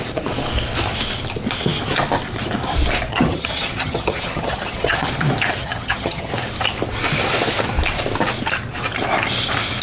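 Two people chewing mouthfuls of a soggy cheeseburger close to the microphones, with irregular wet lip smacks and mouth clicks and a few short closed-mouth hums.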